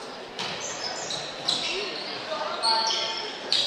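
Volleyball rally in a gym: a sharp hit of the ball about half a second in and another near the end, with many short sneaker squeaks on the court floor between, echoing in the hall.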